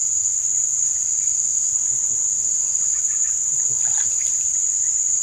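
Steady high-pitched insect chorus, an unbroken shrill drone.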